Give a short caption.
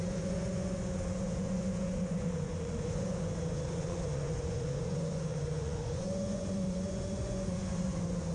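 Small remote-control aircraft's electric motor and propeller heard from on board, a steady hum whose pitch wavers up and down with the throttle, over wind rushing on the microphone.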